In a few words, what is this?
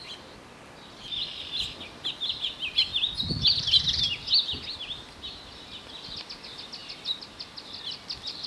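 songbird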